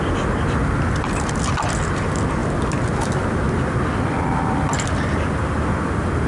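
Three short metallic clinks, the loudest about two seconds in, over a steady low rumble.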